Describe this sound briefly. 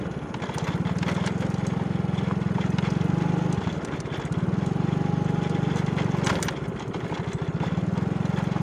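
Small motorcycle engine running steadily at low speed.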